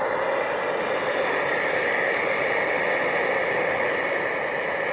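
Brass gas torch burning with a steady flame, a constant rushing noise, as it heats an oxalic acid vaporizer.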